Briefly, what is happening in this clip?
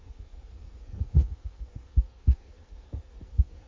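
Muffled, irregular low thumps over a steady low rumble: handling noise from a phone being held and moved while it streams.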